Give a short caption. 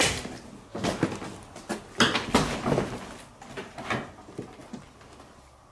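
Footsteps on an old staircase.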